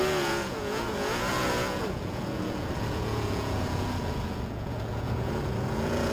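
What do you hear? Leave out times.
Dirt Super Late Model race car's V8 engine heard from inside the cockpit.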